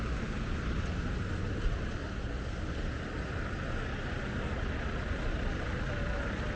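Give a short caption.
City intersection traffic on a wet road: car and truck engines running and tyres hissing on wet asphalt.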